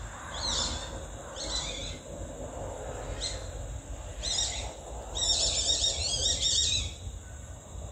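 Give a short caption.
Indian palm civets (common palm civets) squeaking while mating.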